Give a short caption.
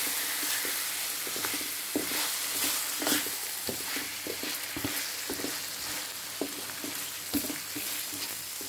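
Chicken pieces in soy sauce sizzling steadily in a hot metal wok, stirred with a spatula.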